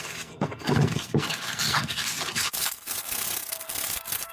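Wooden chair spindle ends being hand-sanded with used 120-grit sandpaper to take off old glue: uneven rasping strokes of paper rubbing on wood.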